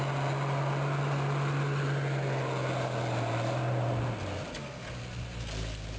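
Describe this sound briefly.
Toyota Land Cruiser engine revved hard under load while its wheels spin in soft sand, struggling to climb a sandy riverbank on crossply tyres.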